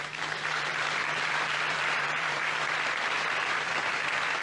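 An audience applauding: the clapping swells over the first second, then holds steady as a dense, continuous patter.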